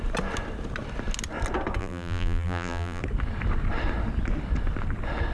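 Mountain bike riding along a dirt singletrack: a steady low rumble of tyres and ride noise, broken by many sharp rattles and clicks from the bike jolting over the trail, several close together about a second in.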